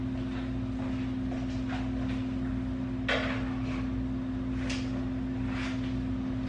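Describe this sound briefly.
Steady machine hum with a low tone, unchanged throughout, over light clicking and rustling of handling.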